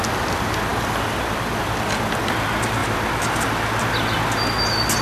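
Steady outdoor background noise with a constant low hum and a few faint clicks. A thin, high steady tone starts about four and a half seconds in.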